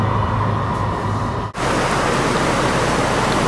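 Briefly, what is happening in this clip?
Car engine and road noise heard from inside a vehicle driving along a flooded road.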